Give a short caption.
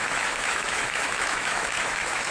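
Audience applauding at length.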